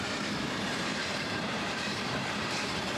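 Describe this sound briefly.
Double-stack intermodal container train's well cars rolling past close by: a loud, steady noise of steel wheels running on the rails.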